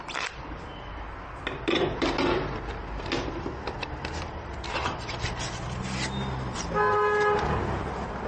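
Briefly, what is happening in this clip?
Scattered clicks and metal knocks as a wheel is fitted and clamped onto a tyre changer's threaded centre shaft.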